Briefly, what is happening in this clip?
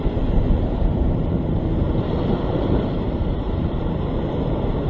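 Surf washing in swells across a flat rock ledge, a steady rush of foaming water that surges a few times, with wind buffeting the microphone.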